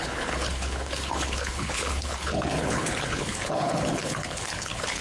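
Puli dog growling twice in short bursts over its raw cattle bone, about two and three and a half seconds in.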